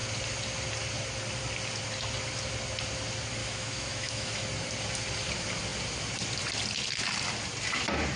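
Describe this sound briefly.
Steady water running from a garden hose, with sharp knocks and clatter of plastic buckets and wet stones being handled.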